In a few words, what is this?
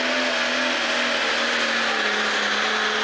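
tractor engine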